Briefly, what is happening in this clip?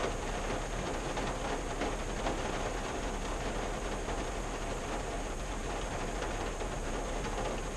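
Rain falling on a 1974 Valiant, heard from inside the car's cabin: a steady rush of rain with many separate drop taps scattered through it.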